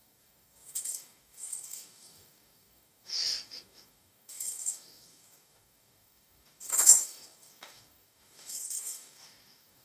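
A small bell jingling in six short bursts as a cat grapples and bunny-kicks its toy, the loudest burst about six and a half seconds in.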